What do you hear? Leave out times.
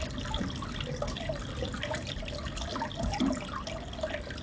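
Aquarium water trickling and bubbling steadily, with a dense crackle of tiny pops.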